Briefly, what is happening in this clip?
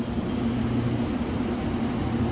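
JR Kyushu 783 series electric train at a platform, with a steady low hum from its equipment.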